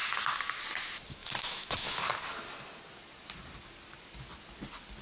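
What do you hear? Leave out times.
Paper notebook pages handled: crisp rustling and sharp paper snaps as the pages are opened and pressed flat.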